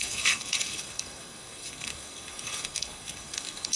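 Small flat screwdriver prying at the retaining clip on a copier drum's shaft: a few light scraping clicks in the first second, a soft scrape later, and one sharp click just before the end.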